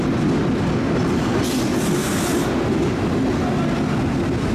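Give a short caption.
New York City subway train running along the track: a steady, loud rumble with clacking wheels.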